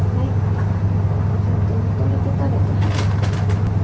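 A cat chewing treats off the floor: a few faint, crisp crunching clicks about three seconds in, over a steady low hum.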